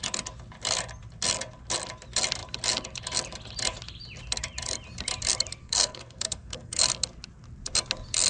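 Socket ratchet wrench clicking in quick uneven runs of strokes as it backs out the long bolts holding a lawnmower engine's air filter box.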